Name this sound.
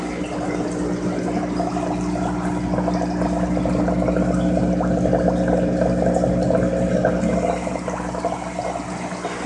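running water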